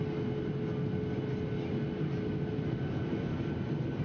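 Cabin noise of a Boeing 737-800 in flight on approach: the steady drone of its CFM56-7B engines and the rush of air past the fuselage. A steady hum within it steps slightly higher in pitch about three and a half seconds in.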